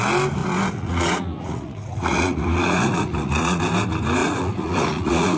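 Monster truck engine revving, its pitch rising and falling over and over as the truck spins donuts in the mud.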